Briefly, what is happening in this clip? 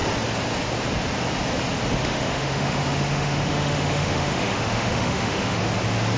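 Swollen floodwater rushing through rapids, a loud, steady wash of whitewater noise.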